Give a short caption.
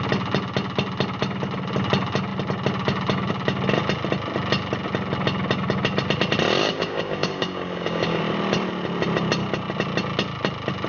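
Vespa 50 Special's two-stroke single-cylinder engine running through an aftermarket Proma exhaust, a fast steady beat of firing pulses.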